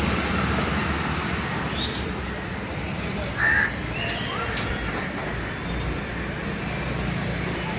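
Outdoor ambience: a steady low traffic rumble with crows cawing a few times, the clearest call about three and a half seconds in.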